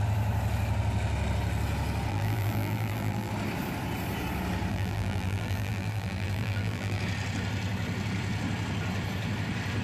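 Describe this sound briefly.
GMU-15 diesel locomotive passing close.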